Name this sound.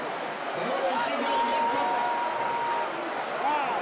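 crowd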